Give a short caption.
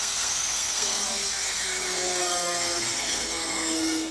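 Angle grinder with an abrasive disc cutting through the steel hood of a 1996 Jeep Cherokee: a loud, continuous whine whose pitch sags and recovers as the disc bites, with five brief dips in level as the cut is eased off and resumed.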